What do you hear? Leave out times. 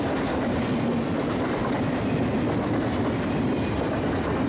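Double-stack intermodal train's loaded well cars rolling past: a steady, loud rumble of steel wheels on rail, with a regular clickety-clack as each set of wheels passes.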